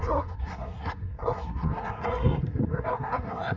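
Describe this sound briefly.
Canada geese honking over and over, call after call.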